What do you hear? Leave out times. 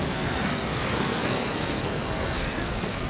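Big whitewater rapids rushing around a kayak: a steady, even rush of churning water.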